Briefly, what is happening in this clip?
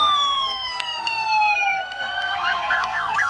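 Police motorcycle sirens approaching.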